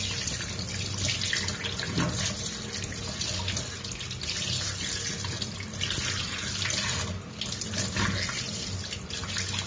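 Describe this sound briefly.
Kitchen tap running into a stainless steel sink, water splashing over fish being rinsed by hand.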